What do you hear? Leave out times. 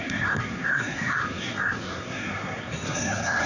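Crows cawing, short harsh calls in quick runs of two to four, repeated on and off.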